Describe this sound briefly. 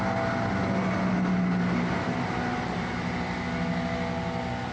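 An engine running steadily.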